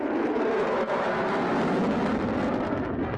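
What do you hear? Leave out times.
F-35 Lightning II jet fighter flying a hard, high-g turn.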